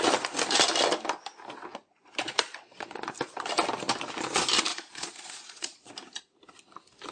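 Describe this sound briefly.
A toy box being opened and its plastic packaging handled.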